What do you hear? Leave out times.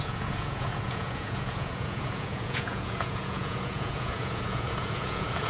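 Steady low rumble of an engine running.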